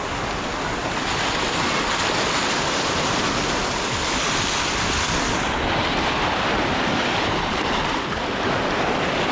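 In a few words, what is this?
ocean waves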